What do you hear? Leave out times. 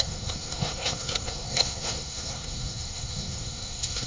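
Cooking work with pots and utensils.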